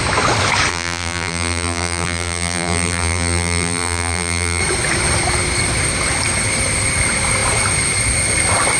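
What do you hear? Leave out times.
Brown floodwater from a river in spate rushing and swirling through flooded ground: a steady watery rush with scattered small splashes, over a steady high-pitched whine.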